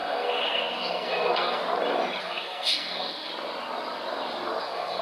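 Birds chirping in short high calls several times over a steady low hum, with a single sharp click about two and a half seconds in.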